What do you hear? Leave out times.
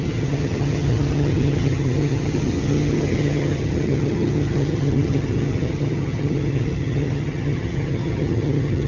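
Passenger train coaches rolling past as the train pulls out of the station, a steady low rumble of wheels on the rails.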